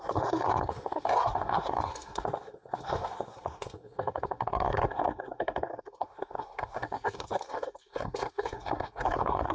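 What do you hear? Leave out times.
Rubbing and scraping noise from a handheld 360 camera being carried along a bush trail, with irregular knocks and clicks. It comes and goes in uneven bursts rather than holding steady.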